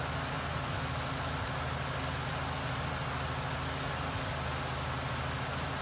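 1950 Ford 8N tractor's four-cylinder flathead engine running steadily at a low, even speed.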